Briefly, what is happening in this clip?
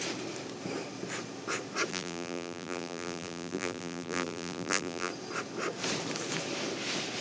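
Black felt-tip marker scratching on paper in many short, quick strokes as lines are inked, over a steady low background hum.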